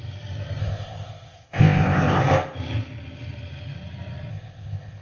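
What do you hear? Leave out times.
Tiger roaring.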